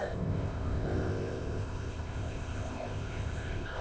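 City street noise: a steady low rumble of traffic with brief snatches of voices passing by.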